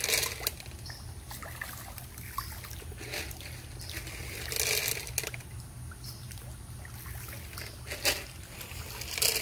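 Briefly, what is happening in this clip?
Small splashes and trickling in shallow muddy water where small fish are breaking the surface.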